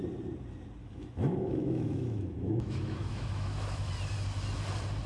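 Amphibious car's engine running as it drives off the shore into the water. The engine revs up briefly about a second in. From about two and a half seconds in, water splashes and rushes around the vehicle over a steady engine drone.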